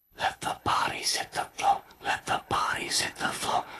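A person's voice close to the microphone, breathy and whispered, in short bursts.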